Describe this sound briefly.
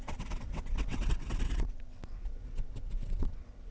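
Graphite pencil scratching on drawing paper, close up: stroke after stroke of shading, with a few brief breaks.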